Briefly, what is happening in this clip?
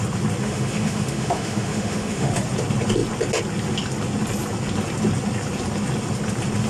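Chicken pieces cooking in a nonstick wok, their juices bubbling in a steady simmer.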